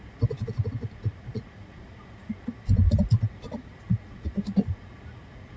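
Computer keyboard being typed on in short runs of keystrokes with pauses between them, as an XPath expression is edited.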